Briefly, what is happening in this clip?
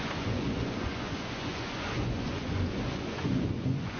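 Heavy rain falling steadily on tree leaves and branches, with a deep rumble underneath.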